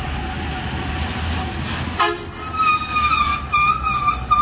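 Heavy tipper truck's engine rumbling as it passes, then a loud truck horn sounding about two seconds in, one steady pitched tone repeated in about four long honks.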